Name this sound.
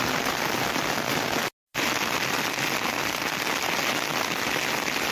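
rain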